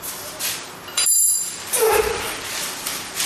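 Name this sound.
metal tool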